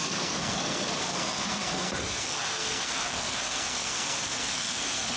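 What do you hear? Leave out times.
Carpet-cleaning extraction wand hissing steadily as it sprays and vacuums water from the carpet through its hose.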